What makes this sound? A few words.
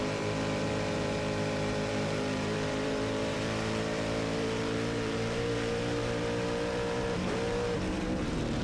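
race truck engine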